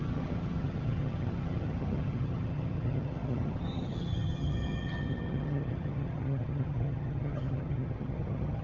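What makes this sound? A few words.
subway train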